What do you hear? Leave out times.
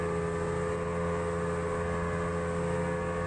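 A 200 hp outboard motor drives a motorboat at speed with a steady drone.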